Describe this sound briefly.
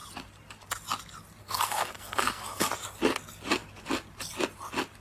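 Crunching of hard, glassy crystal-shaped candy being bitten and chewed close to the microphone: dense crisp cracks throughout.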